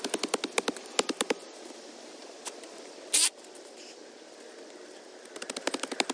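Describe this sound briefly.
Cordless power drill working on the turf tee pad.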